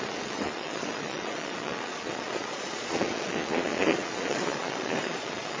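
Steady rushing noise of wind on the microphone outdoors, swelling a little about halfway through.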